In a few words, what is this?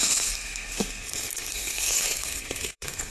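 dry leaves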